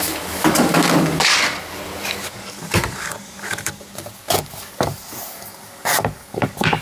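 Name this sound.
table saw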